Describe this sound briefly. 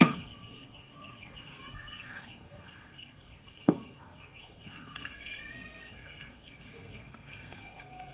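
Machete blade chopping a thin bamboo stick against a wooden stump.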